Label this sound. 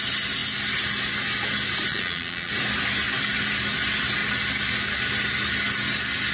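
faucet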